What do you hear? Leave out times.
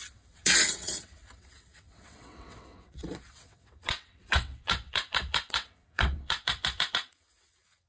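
Thin sterling silver candlestick parts being pried and crimped with pliers: irregular scraping, crinkling and clinking of metal on metal.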